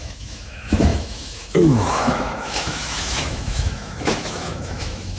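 A few knocks and clicks with a brief falling squeak, handling sounds in a small enclosed space, over low hiss.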